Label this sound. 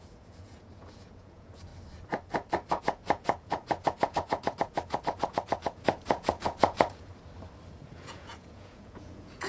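knife chopping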